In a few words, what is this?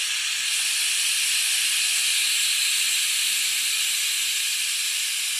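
hiss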